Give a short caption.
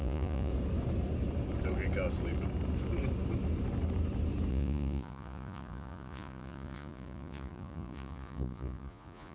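Steady low rumble of road and engine noise inside a moving vehicle's cabin.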